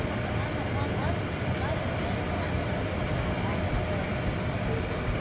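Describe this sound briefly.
Niagara Falls roaring steadily, an even rush of falling water that never changes, with indistinct crowd voices underneath.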